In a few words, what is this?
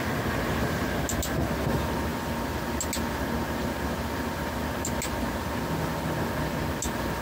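computer mouse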